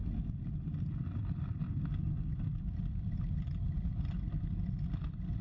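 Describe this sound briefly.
Wind buffeting an onboard camera's microphone and tyre noise rumbling on asphalt as an engineless soapbox racer coasts downhill at speed. Sharp knocks and rattles from the car's body come more often in the later part.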